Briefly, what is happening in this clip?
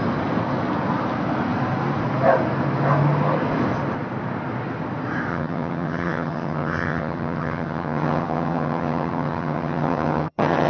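Dawn city ambience.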